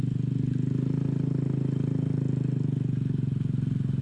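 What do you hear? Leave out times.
Motorcycle engine running while the bike is ridden along a rough rural track, heard from the rider's seat.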